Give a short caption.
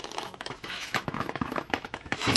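A stiff plastic blister pack with a cardboard backing being cut and prised open.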